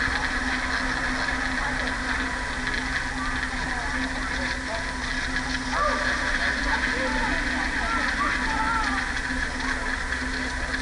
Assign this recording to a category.
Soundscapes > Nature